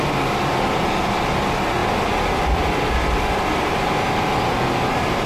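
Steady background noise: an even hiss with a low rumble and no distinct events.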